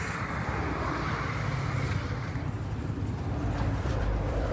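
Steady road traffic noise with the low rumble of vehicle engines, after a split-second of silence at the very start.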